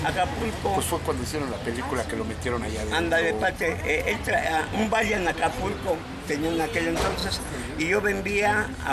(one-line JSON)
{"title": "Calle Peralvillo, Tepito, Col. Morelos - El Tirantes de Tepito", "date": "2016-09-10 12:15:00", "description": "Encuentro con Arturo Ayala Plascencia \"Tirantes\", uno de los habitantes y personajes más conocidos de Tepito. Su historia y su vida fue inmortalizada en el cine con la película \"Lagunilla mi barrio\", protagonizada por Héctor Suárez. Tirantes recuerda ese episodio entre broma y broma, pronunciando además su famoso grito.\nGrabación realizada con una Tascam DR-40", "latitude": "19.44", "longitude": "-99.13", "altitude": "2238", "timezone": "America/Mexico_City"}